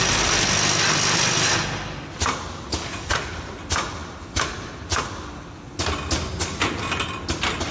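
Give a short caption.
Automatic CTO carbon block filter packing machine running: its pneumatic cylinders and fixtures clack and knock again and again.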